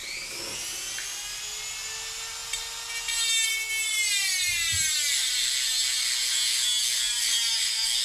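Dremel rotary tool spinning up to a steady high whine. About five seconds in, its pitch drops as it bites into the dirt bike's frame, and a rough grinding cut runs on from there.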